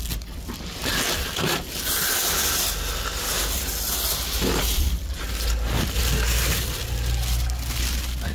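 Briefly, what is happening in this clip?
Thin plastic bags rustling and crinkling as they are handled.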